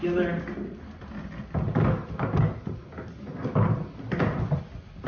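Hard plastic knocks and clunks as the motor head of a 12-gallon Ridgid shop vac is set onto its drum and pressed into place, with one sharp, loudest knock near the end as it seats.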